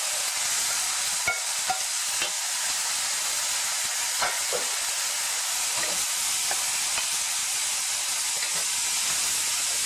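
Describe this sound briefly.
Steamed rice sizzling steadily in hot oil in a frying pan as it is stirred and tossed with a spatula, with scattered scrapes and taps of the spatula against the pan.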